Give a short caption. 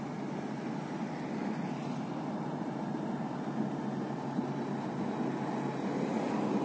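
SANY motor grader's diesel engine running as it levels a crushed-stone road base.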